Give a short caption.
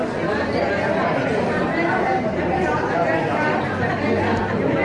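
Indistinct chatter of many people talking at once in a large indoor hall, with no single voice standing out.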